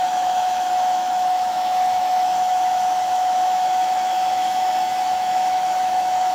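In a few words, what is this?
hair dryer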